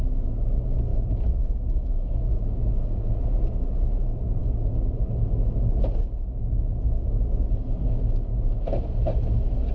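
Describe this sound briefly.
Car driving on a wet road, heard from inside the cabin: a steady low rumble of engine and tyre noise.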